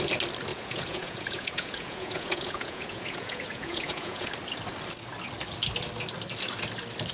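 Water from a garden hose running and trickling over thick frost packed in a fridge's freezer compartment, with many small splashes and drips throughout: the freezer is being defrosted by hand.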